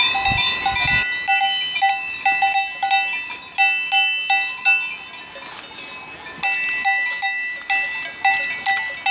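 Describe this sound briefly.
Cowbells on grazing cows clanking irregularly, several bells ringing at different pitches. One bell close by is struck sharply again and again as its cow moves its head while feeding.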